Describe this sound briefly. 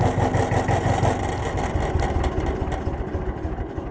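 Old farm tractor's diesel engine running close to the microphone as it drives, with a fast, even beat.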